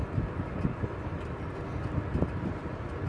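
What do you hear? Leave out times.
Wind buffeting the microphone of a moving bicycle, a low gusty rumble, with tyre noise from a Huffy beach cruiser rolling on asphalt beneath it.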